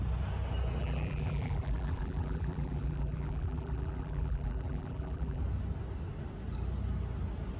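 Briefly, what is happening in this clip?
Slow city street traffic: a steady low engine rumble from a city bus and cars moving off.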